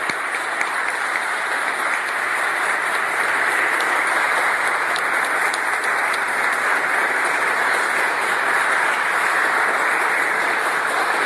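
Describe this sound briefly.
An audience applauding: a steady round of many hands clapping.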